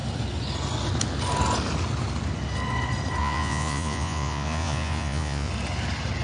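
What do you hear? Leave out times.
Wind rumbling on the microphone, with the faint whine of the Wltoys 124018 6x6 RC truck's twin stock 550 electric motors.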